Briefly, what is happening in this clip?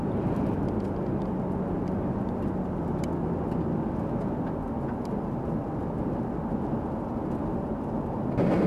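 Steady rush of wind and road noise inside a moving car buffeted by strong thunderstorm outflow winds.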